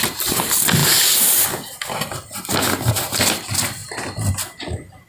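Pencil and eraser rubbing on paper in short scratchy strokes; the longest and loudest stroke comes about a second in.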